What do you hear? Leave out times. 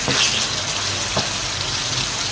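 Keema-stuffed bitter gourds (karela) frying in a wok with a steady sizzle. A spatula turns them, with a few short scrapes and knocks against the pan.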